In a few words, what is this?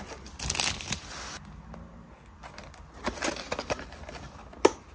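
plastic packaging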